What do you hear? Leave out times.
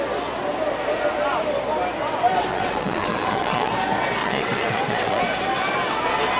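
Ballpark crowd chatter: many spectators talking at once in a steady murmur of overlapping voices.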